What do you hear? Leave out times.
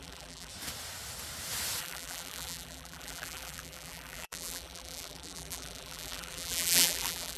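A steady high hiss with brief rustles and scrapes now and then.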